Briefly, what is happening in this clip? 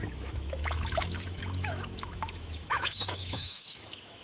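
Baby monkey giving short, arched squeaking calls while being bathed.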